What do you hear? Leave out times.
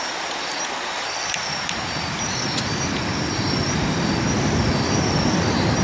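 Insects chirping at night in a steady, pulsing high-pitched chorus.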